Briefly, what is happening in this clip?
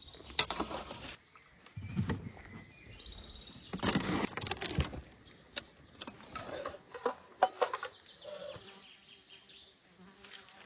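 Insects buzzing steadily outdoors while oil trickles from a small steel cup onto a large whole fish in a wire-mesh grill basket.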